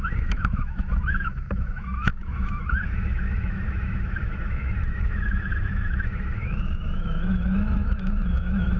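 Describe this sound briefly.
Onboard sound of an Axial RC truck driving through deep snow: the motor and gears whine, rising and falling in pitch with the throttle, over a heavy rumble from the chassis and the snow against the body.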